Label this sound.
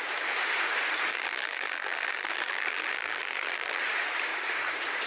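audience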